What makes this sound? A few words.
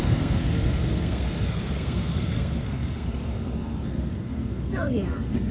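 go-kart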